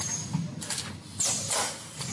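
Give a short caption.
Automatic spouted-pouch filling and capping machine running through its cycle.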